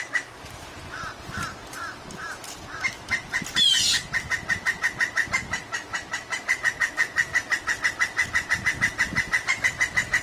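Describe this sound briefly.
Male woodpecker calling insistently.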